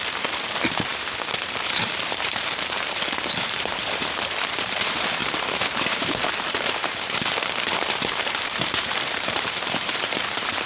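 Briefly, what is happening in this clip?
Steady rain pattering, with many irregular sharp drop ticks.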